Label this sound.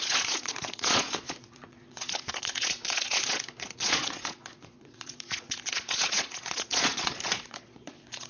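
card pack wrapper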